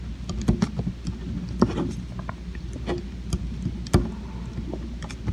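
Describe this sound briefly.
Ballpoint pen writing on paper: faint, irregular short scratches and taps as letters and symbols are written, over a steady low hum.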